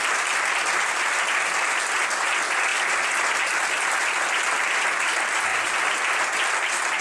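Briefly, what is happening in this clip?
An audience applauding.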